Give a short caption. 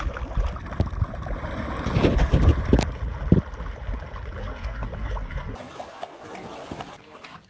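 A mass of catfish thrashing in thick, watery mud.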